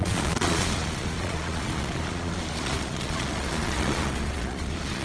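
Wind buffeting the microphone as a steady low rumble with gusts of hiss, over the wash of small sea waves.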